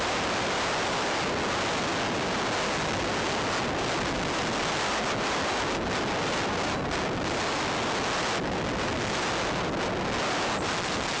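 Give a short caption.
Steady loud rush of air over the onboard camera microphone of an RC model plane in flight.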